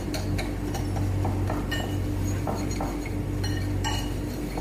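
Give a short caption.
Wire whisk stirring a dry flour coating mix in a ceramic bowl.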